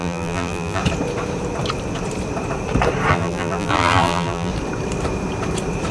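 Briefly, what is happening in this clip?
Puppies shifting and nuzzling on a doormat: scattered light taps and clicks as they move.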